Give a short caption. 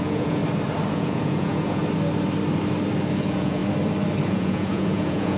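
HDPE sheet extrusion line running: motors, drives and blowers giving a loud, steady mechanical hum with a steady low tone.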